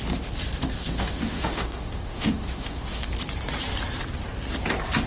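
Crinkling and rustling of the clear plastic film and trimmed foam scraps as hands work at the edge of a foam-in-place wheelchair back cushion, in many small irregular crackles. A sharp click right at the start is the loudest sound.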